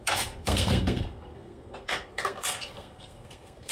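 A series of short knocks and clicks, the loudest a thump just under a second in, with a few lighter clicks after it.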